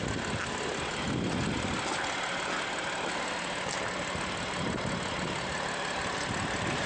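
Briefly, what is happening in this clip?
BMW M2's N55 3.0-litre turbocharged straight-six idling steadily through a Scorpion exhaust with catless downpipes and an Eventuri carbon intake. A few low thumps and clicks come and go over it.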